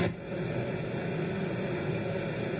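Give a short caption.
Steady engine drone with several constant hum tones over a noisy rush.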